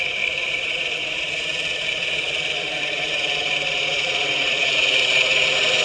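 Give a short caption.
Quadcopter in flight: its propellers whine, mixed with a simulated helicopter engine sound played by its onboard MrRCSound V4.1 sound system through transducers on a foam resonator.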